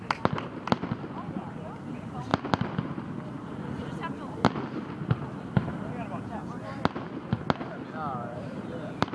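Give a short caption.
Aerial firework shells bursting in a display, an irregular run of sharp bangs and crackles with a few louder reports.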